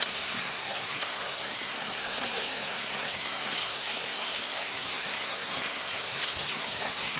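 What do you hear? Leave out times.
Mountain stream water tumbling over rocks in a small cascade: a steady, even rush and splash.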